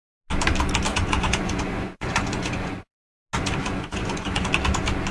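Typing on a computer keyboard: rapid key clicks in two runs, with a short break about two and a half seconds in.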